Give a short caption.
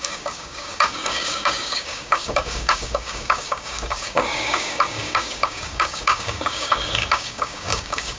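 Hand screwdriver turning a screw through a plywood plate into a circular saw's housing.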